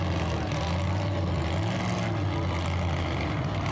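Monster mud truck's engine running hard under load as the truck crawls over a stuck vehicle, its note swelling and dipping as the throttle is worked around the middle.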